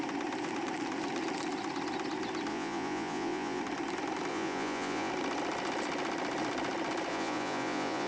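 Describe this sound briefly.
Stuart Score model steam engine running steadily under steam, a continuous fast mechanical beat.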